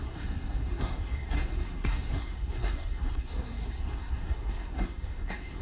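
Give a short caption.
Freight train of open gondola wagons rolling slowly past: a steady rumble with wheels clicking over rail joints and a few brief high wheel squeals. The sound fades as the tail of the train moves away.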